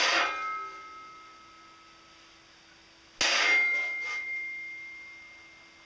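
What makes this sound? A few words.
hammer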